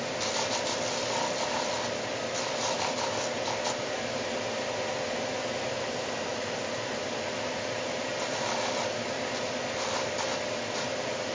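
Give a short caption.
A wooden intarsia piece being sanded on a spinning sanding drum: a steady motor hum under a rasping hiss that comes and goes as the wood is pressed against the drum and eased off. This is the finer sanding drum, smoothing out the scratches left by the coarser one.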